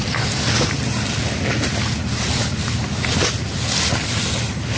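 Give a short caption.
Komodo dragons tearing at a wild boar carcass: scattered wet snaps and crunches over a steady low rumble.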